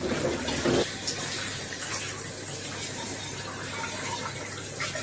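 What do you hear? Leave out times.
Kitchen tap running into a sink while dishes are washed by hand, with three sharp knocks of crockery.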